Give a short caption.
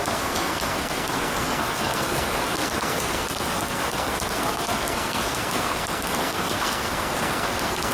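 Steady rain falling, an even hiss with many individual drops landing as scattered sharp ticks.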